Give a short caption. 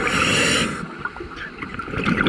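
A scuba diver breathing through a regulator underwater. Each breath is a short hiss from the regulator.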